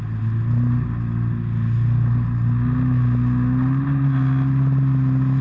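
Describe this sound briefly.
Jet ski engine running under way.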